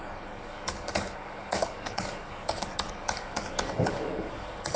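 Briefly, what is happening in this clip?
Typing on a computer keyboard.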